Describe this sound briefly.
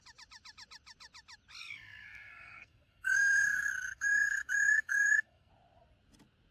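Black-throated laughingthrush calling.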